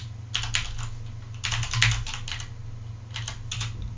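Computer keyboard typing, a few short runs of keystrokes with brief pauses between them.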